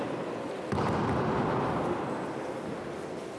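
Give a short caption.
Aikido breakfalls on tatami mats: three sharp slaps of a body and arm hitting the mat, each ringing out briefly in a large sports hall.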